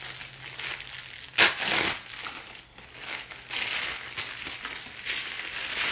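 Plastic Amazon mailer bag being torn open and handled: a sudden loud rip about one and a half seconds in, then crinkling and rustling as a hand reaches into the bag.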